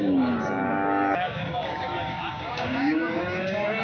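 Cattle mooing: one long call that falls in pitch and breaks off about one and a half seconds in, then a shorter rising call near the end, over background crowd noise.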